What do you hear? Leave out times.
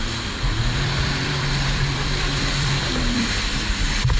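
Jet ski engine running under way, with a steady hiss of wind and spray.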